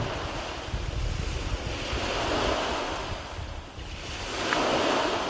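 Small waves washing onto a sandy beach, the wash swelling and fading twice, with light wind rumble on the microphone.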